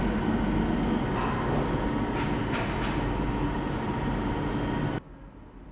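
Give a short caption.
Industrial bakery machinery running: a steady mechanical hum with a faint whine, broken by several sharp metallic clanks and rattles.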